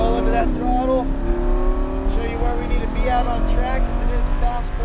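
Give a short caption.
Lamborghini Huracán LP610-4's 5.2-litre V10 accelerating hard out of a slow corner, heard from inside the cabin.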